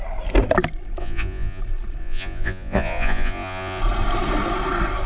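Water noise heard through an action camera held underwater while swimming: a muffled low rumble with sharp knocks against the camera. About two and a half seconds in, a steady hum joins and runs until just before the end.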